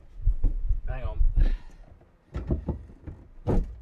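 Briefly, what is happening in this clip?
Irregular clunks and knocks of steel parts being handled and set down, a roll-cage bar and seat-mount pieces moved about in a stripped car shell.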